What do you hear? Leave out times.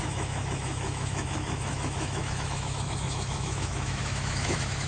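Farm machinery engine idling steadily, a constant low hum with no change in speed.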